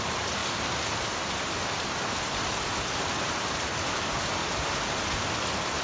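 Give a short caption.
Heavy rain pouring down steadily, a dense even hiss of falling drops.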